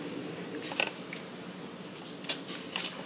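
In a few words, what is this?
dog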